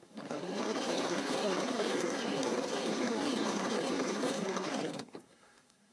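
Hand-cranked Williamson Kinematograph wooden cine camera of about 1909 running, its crank driving the film mechanism with a fast, even run of mechanical clicking. It starts just after the beginning and stops abruptly about five seconds in.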